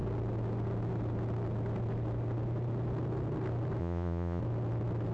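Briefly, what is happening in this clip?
Motorcycle engine running steadily at cruising speed, heard from the moving bike along with wind and road noise.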